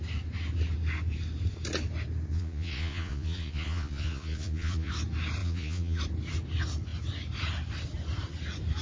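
Sandal scuffing and pushing through dry beach sand in a run of short scrapes, about two a second, over a steady low rumble.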